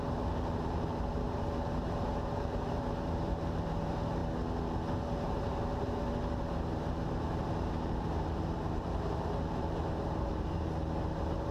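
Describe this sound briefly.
Cessna light aircraft's piston engine and propeller running steadily in cruise, heard from inside the cabin as a loud, even drone.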